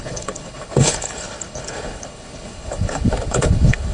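Handling noises inside a car's cabin: a single sharp click about a second in, then a quiet stretch, then a cluster of clicks and light rattles near the end as switches, keys and the camera are handled.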